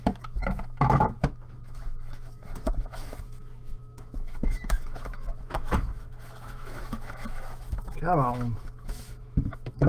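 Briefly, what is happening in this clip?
Trading-card box and clear plastic card cases being handled: scattered clicks, taps and knocks of cardboard and plastic.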